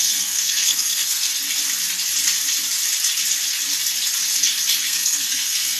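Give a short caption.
A thin stream of water from a bathroom tap falling steadily into a ceramic washbasin: a constant splashing hiss.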